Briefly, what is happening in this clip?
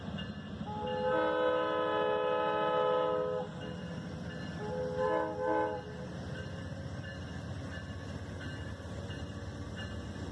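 Horn of an Amtrak GE P42DC diesel locomotive as the train comes into the station: one long blast, two short blasts.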